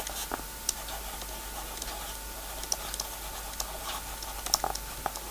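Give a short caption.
Stylus writing on a tablet screen: light, irregular taps and short scratches as letters are handwritten.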